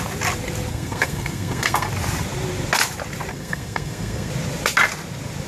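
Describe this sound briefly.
A handful of separate sharp snaps and knocks.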